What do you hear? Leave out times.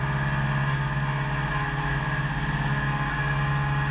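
Cessna 172's piston engine and propeller running steadily in flight, heard from inside the cockpit as a constant loud drone with a strong low hum.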